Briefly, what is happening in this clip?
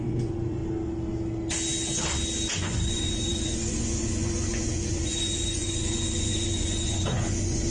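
Interior of a Heuliez GX337 CNG city bus, mostly stationary, with a steady hum and low rumble.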